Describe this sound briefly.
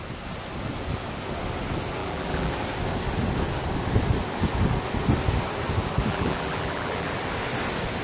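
Steady wash of ocean surf breaking against shoreline rocks, with wind buffeting the microphone in a few short low thumps.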